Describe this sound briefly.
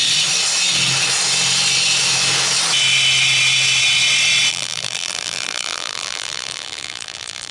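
Chicago Electric jigsaw cutting through the steel top of a 20-pound propane tank, sawing out the tongues of a tongue drum, with a high metallic screech from the blade.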